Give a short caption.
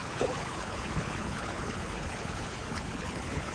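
A clear mountain river stream running over its bed, a steady rush of water.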